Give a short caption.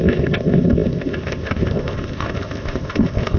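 Muffled underwater noise picked up by a camera below the surface.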